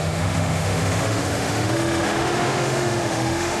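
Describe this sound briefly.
Engine of a Ford Explorer mud truck revving hard as it churns through a deep mud pit, its pitch rising and falling.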